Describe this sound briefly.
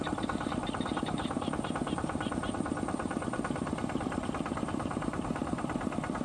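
Two-wheel walking tractor's single-cylinder diesel engine running steadily with a rapid, even knock while it tows a load.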